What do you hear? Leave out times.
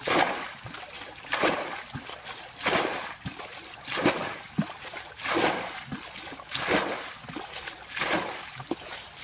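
Water being bailed out of a muddy ditch with a bucket.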